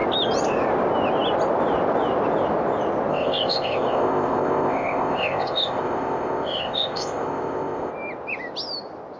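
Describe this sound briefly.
Small birds chirping with short, scattered high calls over steady wind noise.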